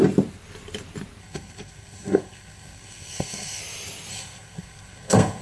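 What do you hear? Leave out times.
Hex key and metal brake caliper knocking and rubbing on a wooden workbench as the caliper's bolts are worked loose: scattered knocks.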